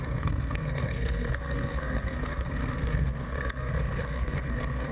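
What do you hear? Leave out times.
Steady loud rumble of wind and road vibration on a bike-mounted action camera as a mountain bike's knobby tyre rolls downhill over gravel and a dirt track.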